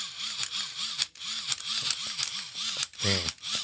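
Cordless drill pulsed on its trigger in a steady rhythm, the motor speeding up and winding down about three times a second. It is played as a makeshift beat to rap over.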